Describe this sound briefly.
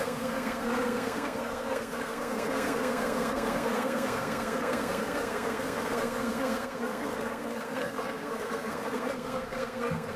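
Buzzing of many flying insects close around the microphone: a continuous drone that swells and eases slightly without a break.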